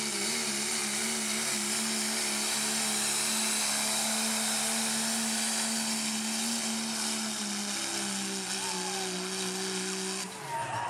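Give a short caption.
Cummins turbo-diesel Dodge Ram pickup making a truck-pull run against a weight-transfer sled.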